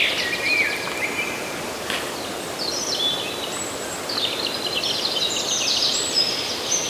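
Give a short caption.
Several songbirds singing over a faint steady background hiss.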